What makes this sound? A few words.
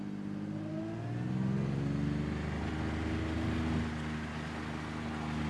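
vehicle engine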